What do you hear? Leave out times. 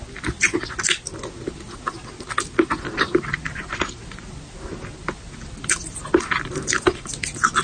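Close-miked chewing of braised pork humba and rice: wet, irregular mouth sounds with many sharp clicks and smacks.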